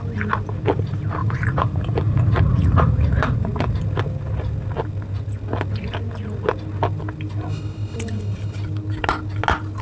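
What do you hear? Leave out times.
Close-miked biting and chewing of baked clay pot pieces.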